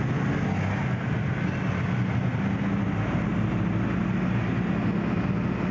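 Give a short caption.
Motor vehicle engine and road noise heard from inside the cab while driving, a loud, steady low drone.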